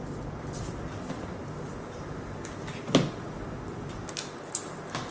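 Scissors and clear packaging tape handled on a tabletop while a piece of tape is cut: faint clicks and rustles, with two sharp short clacks, one about three seconds in and one near the end.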